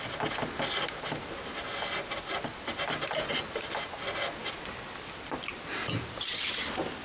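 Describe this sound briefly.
Cotton bud scrubbing at the carbon-fouled contacts inside an opened Sunbeam hand mixer, many short scratchy rubbing strokes, cleaning off carbon left by sparking.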